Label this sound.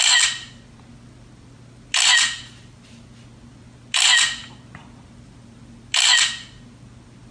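camera shutter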